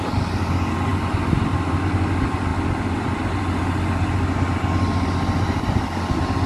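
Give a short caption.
Heavy diesel engine running at a steady idle, a low even drone that does not change.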